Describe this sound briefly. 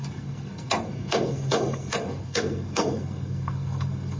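Hammer tapping.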